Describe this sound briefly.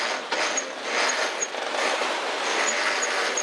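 Wind buffeting the microphone and water rushing along the hull of a sailing yacht under way, rising and falling in gusts.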